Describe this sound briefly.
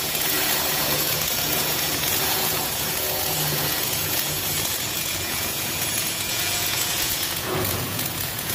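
Flux-cored arc welding on carbon steel plate.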